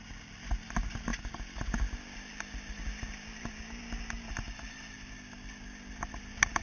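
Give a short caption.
Motorcycle engine running at steady moderate revs while riding a gravel track.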